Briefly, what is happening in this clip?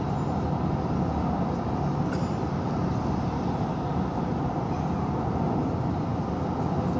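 Steady road noise of a car driving along: tyre and engine noise heard from inside the moving car, even and unbroken throughout.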